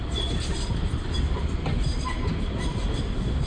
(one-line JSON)
{"title": "cologne, ubierring, ampel + strassenbahn - koeln, sued, ubierring, strassenbahnen", "description": "zwei strassenbahnen, morgens\nsoundmap nrw:", "latitude": "50.92", "longitude": "6.97", "altitude": "52", "timezone": "GMT+1"}